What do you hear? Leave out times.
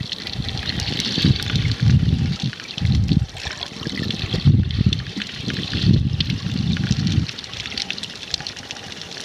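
Underwater ambience picked up by a submerged camera.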